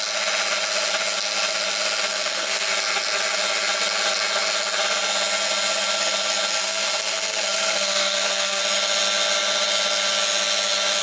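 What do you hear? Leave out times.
Belt sander running steadily, its abrasive belt grinding against a carved wooden car body.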